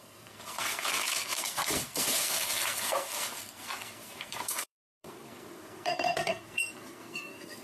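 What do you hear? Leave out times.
Metal chopsticks clinking and scraping against a porcelain bowl as pieces of fried fish are moved and arranged: scattered light taps.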